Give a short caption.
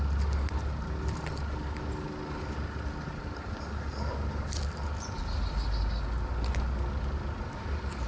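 A low, steady engine-like rumble, with three sharp clicks spread through it.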